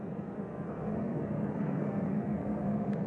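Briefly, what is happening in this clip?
McDonnell Douglas MD-80 airliner's rear-mounted JT8D jet engines at takeoff power during the takeoff roll.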